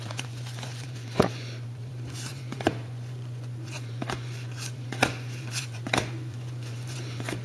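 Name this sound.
card pack wrapper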